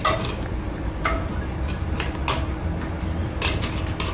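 A string of irregularly spaced sharp clicks from a 5/16 tool snugging down the screws of the mount plate on a Harman pellet stove's direct-drive auger motor. The loudest click comes about a quarter second in, with a quick cluster of three near the end.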